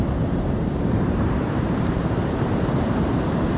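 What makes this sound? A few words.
surf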